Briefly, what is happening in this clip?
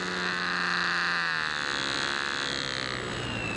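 Electric motor and propeller of a Flite Test Nutball foam-board RC plane, heard from on board: a steady whine over a broad rush of noise.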